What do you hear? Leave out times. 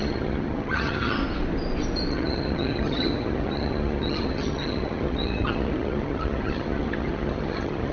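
Wild birds calling.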